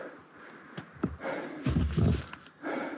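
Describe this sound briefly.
Footsteps crunching and scuffing on loose scree stones during a steep uphill climb.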